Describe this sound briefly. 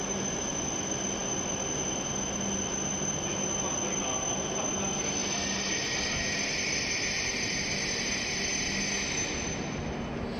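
E7 series Shinkansen train running slowly along the platform as it pulls in to a stop.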